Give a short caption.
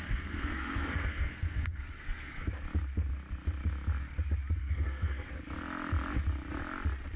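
KTM 250 SX-F motocross bike's 250 cc four-stroke single-cylinder engine racing, its revs rising and falling again and again.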